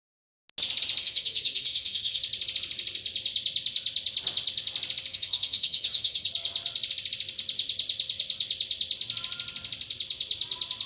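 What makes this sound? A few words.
prinia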